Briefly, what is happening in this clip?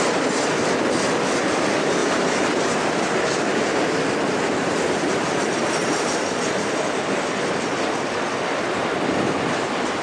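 Enclosed autorack cars of a freight train rolling past steadily, their wheels clicking over rail joints.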